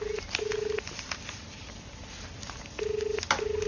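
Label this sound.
telephone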